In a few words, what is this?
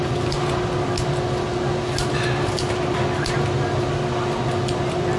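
scissors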